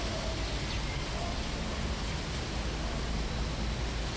Stary Sącz, St. Clara of Assisi Cloister
bells at St. Clara of Assisi Cloister